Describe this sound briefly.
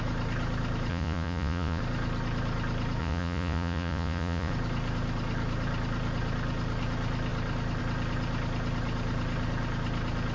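Kubota diesel engine idling steadily, with no change in engine speed.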